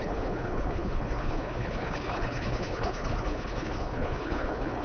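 Marker nib scratching on paper in quick, short back-and-forth colouring strokes, faint, running from a little past a second in until about four seconds.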